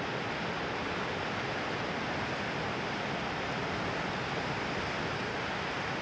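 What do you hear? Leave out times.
Ocean surf washing and breaking as a steady rush, with wind blowing across the microphone.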